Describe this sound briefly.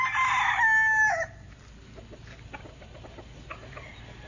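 Gamefowl roosters crowing in turn.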